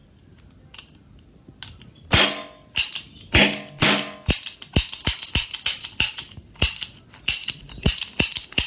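Toy cap gun firing caps. A few faint clicks come first, then about two seconds in a string of sharp cracks: single shots about half a second apart, then a rapid run of snaps at about three a second.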